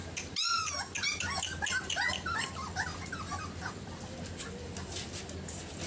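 A litter of American bully puppies whining and yipping: one loud yelp about half a second in, then a quick run of short whimpers, with scattered sharp clicks throughout.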